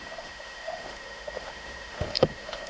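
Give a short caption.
Underwater sound picked up through an action camera's waterproof housing on a speargun during a freedive. A muffled water noise bed runs with a steady faint high whine, and a few sharp clicks and knocks stand out.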